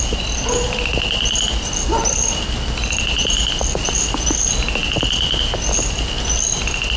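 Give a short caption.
Winter chorus of Florida chorus frogs and spring peepers calling incessantly.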